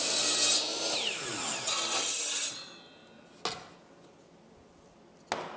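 DeWalt miter saw cutting through a pine board, then the blade winding down with a falling whine that dies out about two and a half seconds in. Two sharp knocks follow, about three and a half and five and a half seconds in.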